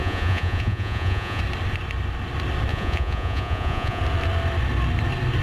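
Race car engine running loudly and steadily at speed, with wind and road noise.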